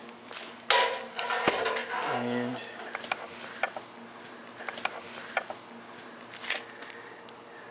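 Metal tools and a crushed battery cell handled on a steel anvil and workbench: a loud clatter about half a second in with a thump in the middle of it, then scattered light clicks and knocks.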